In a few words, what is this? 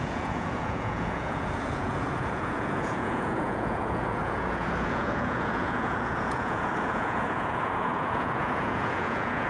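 vehicle noise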